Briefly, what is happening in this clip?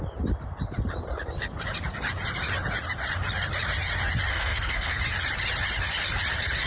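A large flock of gulls calling, many overlapping cries in a continuous din that swells as the flock lifts and circles over the flooded field. A few low thumps hit the microphone.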